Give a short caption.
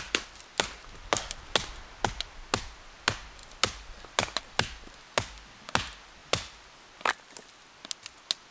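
An axe chopping firewood.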